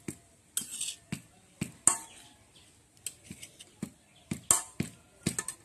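Metal spoon scraping ground paste off a flat stone grinding slab and tapping on a steel bowl: a run of short, irregular scrapes and clicks.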